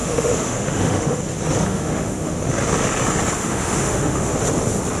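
Snowmobile engine running steadily while towing a sled over the snow, with the sled hissing along and wind buffeting the microphone.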